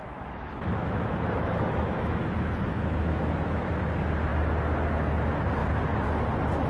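Steady road traffic noise with a low rumble, getting louder about half a second in and then holding.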